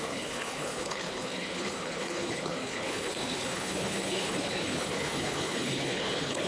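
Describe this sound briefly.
Radio-controlled model Cat road roller's electric drive and gears whirring in a steady hum, with a few sharp clicks scattered through.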